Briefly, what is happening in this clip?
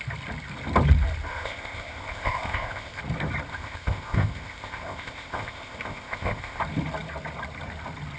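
Wind rumbling on the microphone of a camera mounted on a two-person sailing dinghy under way, with water rushing along the hull.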